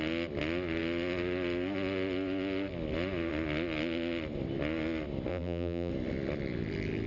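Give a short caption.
Pit bike's single-cylinder engine at race pace, its pitch climbing and dropping over and over as the throttle is opened and shut through corners and straights, heard from a helmet-mounted camera.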